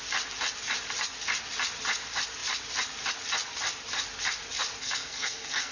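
Pepper mill grinding black pepper with quick repeated twists: a rhythmic gritty crunching, about four strokes a second.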